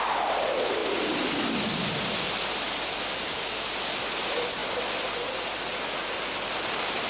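A steady rushing noise, with a single tone that rises briefly and then glides down, fading out about two seconds in.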